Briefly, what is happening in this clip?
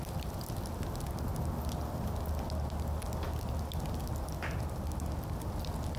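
Outdoor wood fire crackling.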